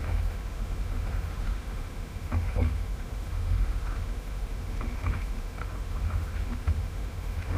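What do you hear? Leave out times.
Kayak paddle strokes in calm river water, with the blades dipping in on alternating sides and small splashes and drips between strokes. A low rumble runs underneath.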